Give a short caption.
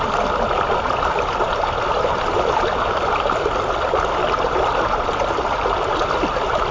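Small rocky stream rushing and splashing over stones close by, a steady even rush of water.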